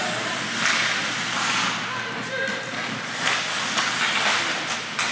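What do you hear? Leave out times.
Indoor ice-rink game sound: indistinct spectator voices and shouts over repeated sharp clacks and thuds of sticks, puck and boards.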